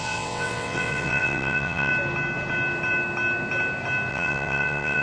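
Railroad grade-crossing warning bell ringing steadily at about three strikes a second, heard from inside a car at the crossing. It grows louder over the first second. The bell sounds while the gates are down, warning of an approaching train.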